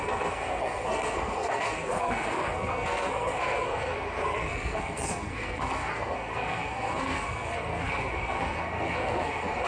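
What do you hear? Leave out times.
Electric commuter train of the Wakayama Electric Railway Kishigawa Line running along a single track, heard from the front cab: a steady running noise with scattered clicks from the wheels.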